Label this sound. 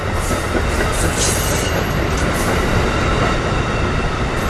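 train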